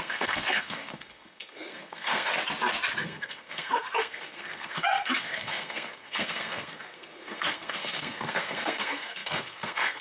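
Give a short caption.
Shetland sheepdogs, two adults and a puppy, playing: scuffling and knocking of paws and bodies on the floor and dog beds.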